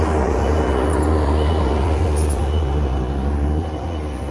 Ames, IA, USA - Coming Soon: Stadium View Student Living...